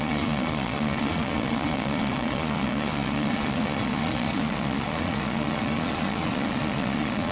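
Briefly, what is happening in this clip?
Sonofresco fluid-bed coffee roaster running steadily, its hot-air stream churning raw green coffee beans early in the roast.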